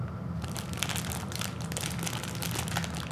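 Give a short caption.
Plastic film wrapper of a Maruchan ramen noodle packet crinkling as it is held, squeezed and turned over in the hands.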